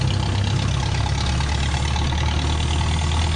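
Jeepney's diesel engine running steadily, a constant low drone, heard from inside the open passenger cabin with road noise.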